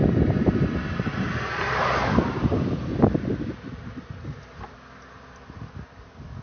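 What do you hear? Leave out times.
Daewoo Tico's small three-cylinder engine running with the bonnet open, mixed with wind and handling noise on the microphone as a hand works the spark plug lead.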